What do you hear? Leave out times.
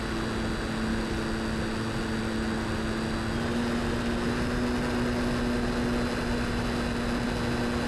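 Model Tiger Moth biplane's motor and propeller running steadily in flight, heard from on board with air rushing past.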